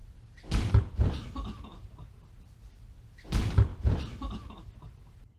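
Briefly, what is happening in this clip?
An inflatable bubble soccer ball with a person inside slamming into a wheeled plastic garbage can weighted with heavy stuff and knocking it over.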